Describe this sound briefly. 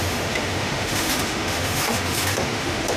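Machete chopping green bamboo.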